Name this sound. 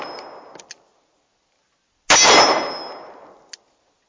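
pistol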